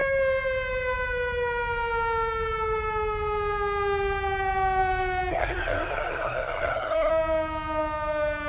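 Civil-defence air-raid siren sounding one long tone that holds for about a second and then slowly falls in pitch as it winds down.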